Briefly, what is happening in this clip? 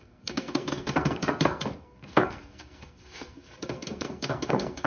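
Fluffy slime being squeezed and kneaded in bare hands, making sticky crackling squelches in three bursts.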